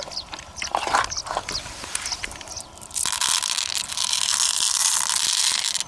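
A handful of small beads poured from a hand onto a heap of beads in an open mussel shell: a few light clicks, then a dense crackling clatter from about three seconds in that cuts off at the end.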